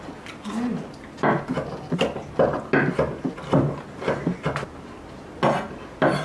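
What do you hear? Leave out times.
Chef's knife mincing jalapeño on a wooden cutting board.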